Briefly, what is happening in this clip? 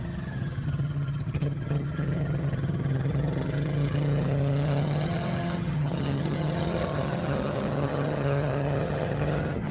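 Kawasaki Versys 650 parallel-twin engine running through a Giannelli aftermarket exhaust while riding.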